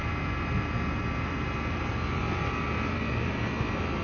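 Steady background hum and hiss with no distinct event, unchanging throughout.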